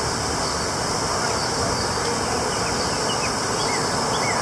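Honeybees buzzing steadily around an open hive as a frame is lifted out. Faint short chirps repeat high above the hum in the second half.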